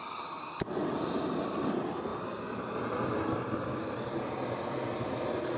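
Cordless, drill-style propane fire starter torch: a steady high whine, then a single sharp click about half a second in as it lights, followed by the steady rush of its flame blasting into the kindling.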